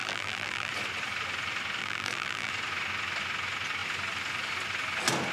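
Box van engine running steadily with its exhaust silencer gone, giving a loud, rough, unmuffled idle. A single sharp knock sounds about four and a half seconds in.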